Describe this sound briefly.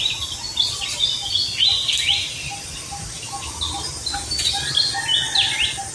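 Many small birds chirping and calling over one another, with a steady high insect hiss beneath.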